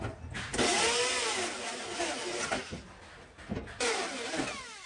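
Handheld electric drill boring into a stainless steel gas stove top. The motor's whine rises and falls as the bit bites into the metal, with a harsh cutting noise, in two bursts: one about a second in and another at about four seconds that winds down in pitch.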